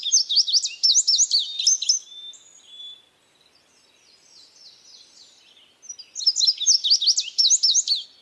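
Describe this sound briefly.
Male indigo bunting singing.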